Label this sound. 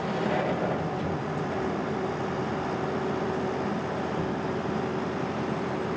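track loader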